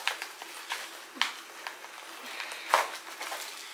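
Packaging being rummaged through by hand while a box is unpacked: a run of irregular rustles and light clicks, with two sharper clicks about one and a half seconds in and again near three seconds.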